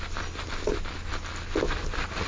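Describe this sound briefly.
Fingers and a wire scalp massager rubbing through a mannequin's wig hair close to the microphone: a continuous dense crackling and rustling, with an occasional louder knock.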